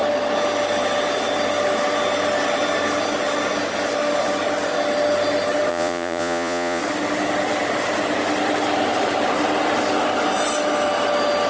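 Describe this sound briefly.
CNC router spindle running with a gang of three saw blades, cutting parallel grooves into a panel. It makes a steady whine over a loud rushing noise.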